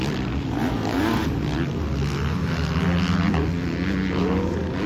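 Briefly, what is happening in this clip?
Several motocross bikes racing on a dirt track, their engines loud and overlapping, each pitch rising and falling as the riders rev, shift and pass by.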